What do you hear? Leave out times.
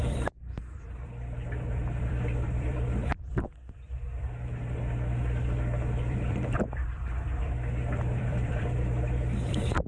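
Kenmore 587.14132102 dishwasher in its wash phase, heard from inside the tub: water from the bottom wash arm sprays and splashes over the dishes and racks over a steady hum from the wash pump motor.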